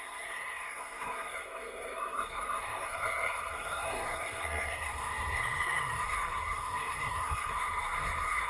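Go-kart's motor whining, its pitch dropping as the kart slows for a bend about a second in, then rising again under acceleration and holding steady on the straight. Tyre rumble underneath.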